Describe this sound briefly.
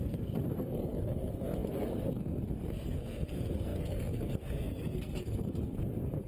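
Mountain bike riding fast down a loose gravel trail: a steady low rumble of tyres on stones and wind buffeting the action camera's microphone, with occasional small rattles and clicks from the bike.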